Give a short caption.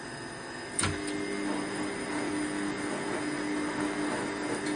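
Steady mechanical hum and hiss of a running machine, with a few light clicks.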